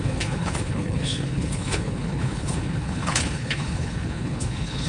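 Steady low hum of an airliner cabin, with scattered light clicks and rustles as a shoulder bag is handled.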